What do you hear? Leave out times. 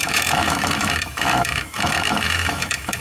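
Stepper motors of a homemade printer built from salvaged CD-ROM drive mechanisms, buzzing and whirring in short stop-start moves as the pen head traces many closely spaced lines on paper.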